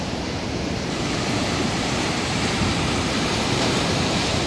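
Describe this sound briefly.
Sea surf breaking and washing over a rocky breakwater, a steady rushing noise that swells louder and ebbs as waves come in, with wind buffeting the microphone.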